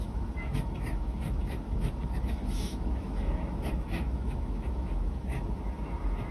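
Pen tip scratching on paper in a series of short, uneven strokes as characters are handwritten.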